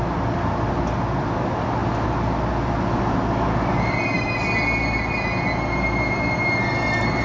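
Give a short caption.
Train running on rails, heard from the driver's cab: a steady rumble.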